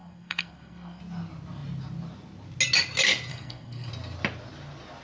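Sharp metal clinks of a steel part knocking against a chrome socket set in a steel block: a light clink about half a second in, a quick loud cluster of clinks about three seconds in, and one more near the end, over a faint low hum.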